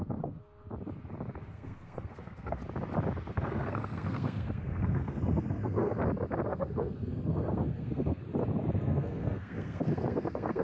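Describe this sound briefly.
Wind buffeting the camera's microphone in uneven gusts on an open seashore, a rough, irregular rumble.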